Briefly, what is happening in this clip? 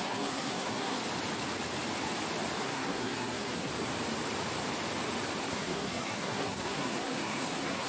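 River rapids rushing over boulders: a steady rush of whitewater.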